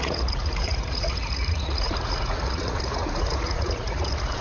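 Water trickling and lapping, with wind rumbling on the microphone and a faint steady high tone.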